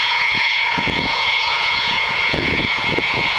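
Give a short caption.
F-16 fighter jet engines running at high power for takeoff: a steady jet roar with a high turbine whine and irregular low rumbles.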